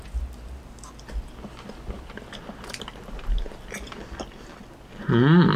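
People chewing grilled prawns, faint and close, with small mouth and utensil clicks. Near the end comes a short, wavering 'mmm' of enjoyment.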